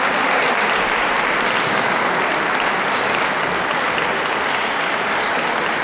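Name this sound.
audience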